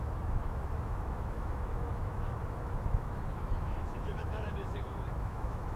Montreal: Falaise Saint-Jacques (Turcot Int.) - Falaise Saint-Jacques (Turcot Int.)
equipment used: Korg Mr 1000
The Falaise is a patch of green hill that runs along the boundary of NDG. It has been played on for years by residents. Once construction of the remodeled Turcot Int. is complete, access to this green space will be severly or totally comprimised. As it happens, I was able to record a father with his two kids scalling the hill, if you listen closely you can hear the man say that he used to play there 30 years ago.